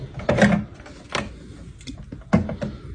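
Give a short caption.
A few faint, scattered clicks and knocks of hands handling a black rotary dial telephone.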